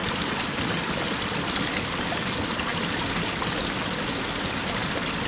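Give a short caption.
Mountain waterfall pouring down a rock face: a steady rush of falling, splashing water, unchanging throughout.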